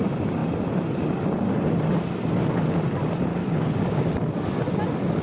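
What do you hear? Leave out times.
Steady low rumble and wind noise of a vehicle travelling along a road, heard from on board.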